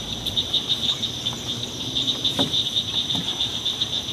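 Crickets chirring in a steady, fast, evenly pulsing high-pitched chorus.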